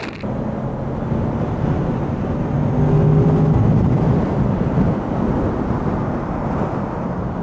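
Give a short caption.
Honda VFR800 V4 motorcycle engine running at freeway speed under steady wind and road noise on the microphone.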